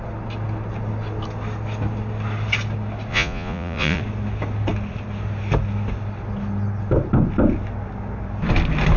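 Three loud knocks on a front door, about six and a half seconds in, after a few light footsteps on a concrete step. More door sounds follow near the end as the door is opened.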